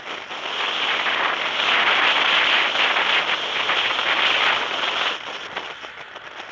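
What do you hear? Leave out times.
Car driving noise heard from inside the cabin, a steady rushing of tyres and air.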